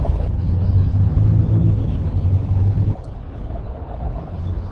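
City road traffic: a low vehicle engine rumble that cuts off suddenly about three seconds in, leaving quieter street background noise.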